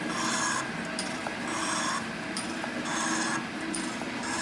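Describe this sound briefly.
Metal shaper taking cuts across a cast iron straight edge casting, with machine hum underneath.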